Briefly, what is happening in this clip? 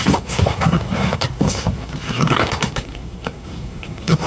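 Paper rustling as the pages of a large printed book are handled and turned, in a few soft swishes.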